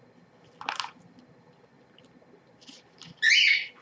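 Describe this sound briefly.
Bible pages rustling and turning as they are leafed through to find a chapter, in a few short bursts.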